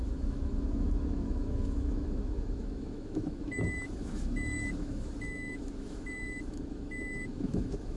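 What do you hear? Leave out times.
Car engine and road noise heard from inside the cabin as the car drives.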